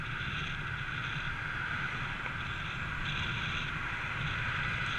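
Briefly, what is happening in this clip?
Steady rush of wind and road noise from a motorbike riding through city traffic, with a low rumble under it.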